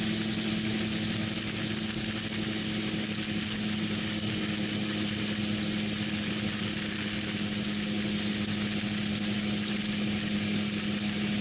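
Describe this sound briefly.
AutoGyro MTO Sport autogyro in flight: the steady drone of its pusher engine at cruise, under a constant rush of wind across the open cockpit.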